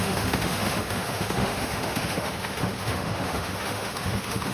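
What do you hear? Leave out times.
Milkfish crowded in a seine net thrashing and splashing in shallow water: dense, continuous splashing.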